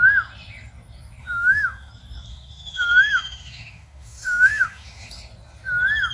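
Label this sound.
bird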